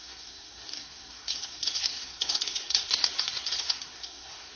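Crinkling and crackling of a small Maggi Masala-ae-Magic seasoning sachet being opened in the fingers, a fast run of dry clicks from about one and a half seconds in until about four seconds.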